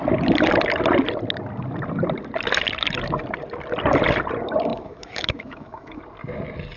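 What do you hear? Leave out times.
Sea water splashing and sloshing close to the microphone in irregular surges, with a few louder rushes.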